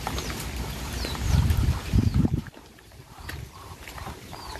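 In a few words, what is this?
bird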